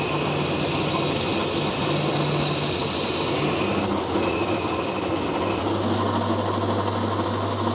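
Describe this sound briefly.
Milling machine running, its five-flute end mill side-milling a small mild-steel part to length in light passes: a steady motor and spindle sound with a high whine that comes and goes.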